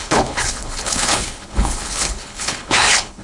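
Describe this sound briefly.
Cardboard hobby box of trading cards being torn open and its foil-wrapped card packs pulled out and stacked.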